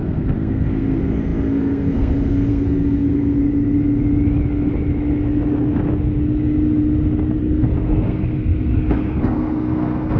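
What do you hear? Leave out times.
Suzuki GSX-R 750's inline-four engine running at a steady cruise on the move.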